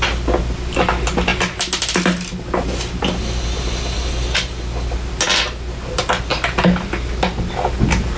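Plastic LEGO bricks clicking as they are pulled apart and pressed together by hand, in irregular clicks with a quick run of them about two seconds in.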